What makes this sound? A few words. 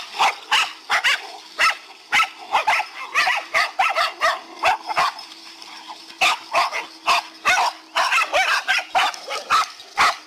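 dog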